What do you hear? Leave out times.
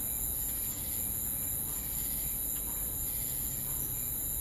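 Night insect chorus of crickets: a steady, shrill chirring high up.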